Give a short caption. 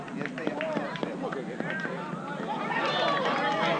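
Many overlapping voices of youth baseball players and spectators calling out and shouting across the field.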